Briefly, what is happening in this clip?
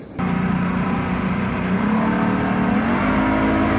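Evinrude 150 outboard motor running under way.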